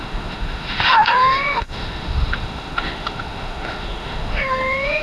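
Domestic cat meowing twice: a short call that rises and then levels, about half a second in, and a longer, bending call near the end, with a few faint ticks between them.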